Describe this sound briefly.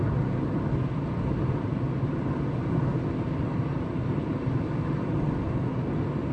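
Steady engine and tyre noise of a car driving along a highway, heard from inside the cabin, with a few faint, brief clicks.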